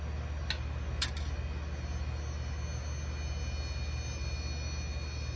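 A steady low hum with a faint high whine, and two light clicks of a metal spoon against a stainless steel skillet.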